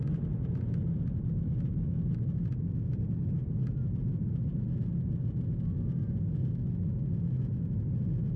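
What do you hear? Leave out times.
Boeing 737-900ER's CFM56-7B turbofan engines at takeoff thrust, heard inside the cabin from a seat over the wing: a loud, steady low rumble as the airliner rolls down the runway, lifts off and climbs.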